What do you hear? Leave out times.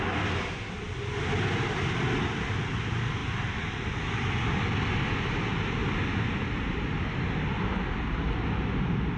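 Boeing 767 airliner's twin jet engines on landing approach: a high whine that wavers and grows louder as the aircraft nears.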